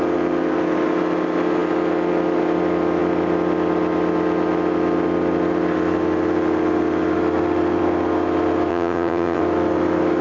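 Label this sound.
model aircraft motor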